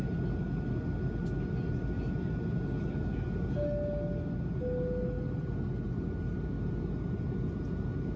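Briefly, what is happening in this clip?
Steady cabin noise of an airBaltic Airbus A220 climbing after takeoff: a deep rumble of engines and rushing air.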